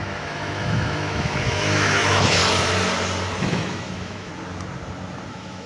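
A road vehicle driving past on the street. Its engine hum and tyre noise build to their loudest about two and a half seconds in, then fade away.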